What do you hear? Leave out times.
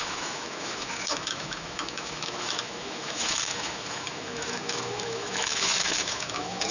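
Scattered light clicks, taps and scrapes of short steel exhaust-tube pieces being handled and fitted together by hand, with a few sharp metallic snaps as small welding magnets go onto the tube.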